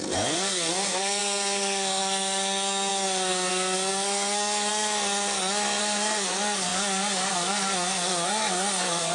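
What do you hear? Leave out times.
Husqvarna 555 two-stroke chainsaw with AutoTune idling.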